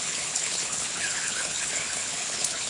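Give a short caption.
A dog gnawing on a stick-shaped chew: irregular crunches and clicks of teeth on the chew.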